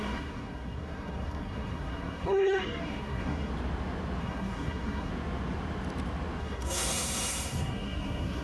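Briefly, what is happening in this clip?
High Capacity Metro Train at a platform.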